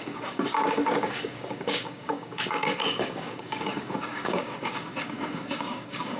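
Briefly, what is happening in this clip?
Scattered clicks, knocks and rubbing as bolts are threaded by hand through spacers into an Eames Lounge's aluminium upright, the upright shifting against the molded plywood back shell.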